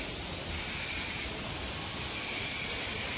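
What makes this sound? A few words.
hiss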